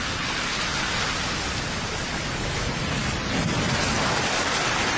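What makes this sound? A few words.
ocean waves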